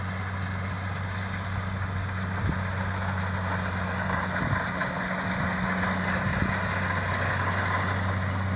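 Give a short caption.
Kubota DC-70 combine harvester's diesel engine and machinery running steadily while it harvests rice, a low hum that grows louder and brighter as the machine comes closer.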